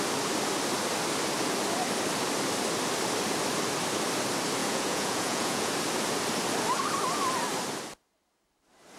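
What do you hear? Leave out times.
Steady rush of water cascading over the rocks of Dunn's River Falls.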